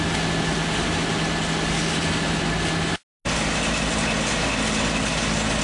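Steady low mechanical hum over a background hiss, like an idling engine or machinery running nearby. It drops out to complete silence for a split second about halfway through, then resumes with a second low hum tone joining in.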